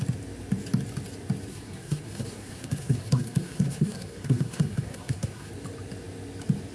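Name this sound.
stirring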